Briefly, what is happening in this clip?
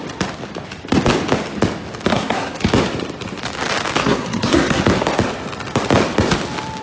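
Aerial fireworks bursting in rapid succession: many sharp bangs and crackles overlapping throughout.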